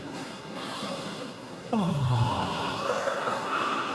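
Bagpipes blown comically out of tune about halfway in: a low note sliding steeply down, then a higher wavering note gliding upward, over the steady murmur of a large hall.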